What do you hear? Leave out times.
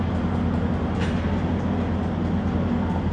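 A steady low rumble of outdoor background noise.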